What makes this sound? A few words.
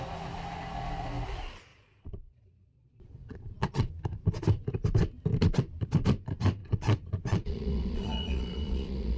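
jigsaw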